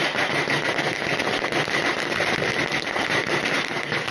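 Fireworks crackling: a dense, continuous run of rapid pops with a steady high tone running through it.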